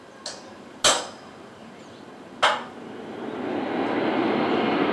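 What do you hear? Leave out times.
A run of short rising bird chirps.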